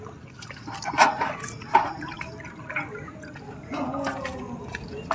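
Lemon juice dripping and wet hand sounds as a lemon is squeezed over whole scored fish on a steel plate, with a sharp tap against the plate near the end.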